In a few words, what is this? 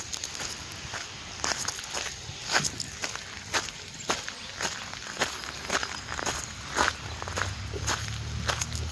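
footsteps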